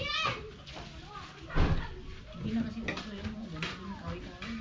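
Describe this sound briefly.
Children's voices calling and chattering.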